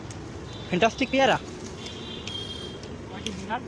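Street ambience: a steady bed of traffic noise, with a person's voice calling out about a second in and a short high-pitched tone a little after the middle.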